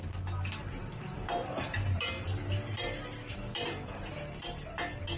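Dried red chillies sizzling in hot oil in an aluminium kadhai, with a metal spatula stirring them and scraping and tapping against the pan in irregular sharp strokes, one or two a second.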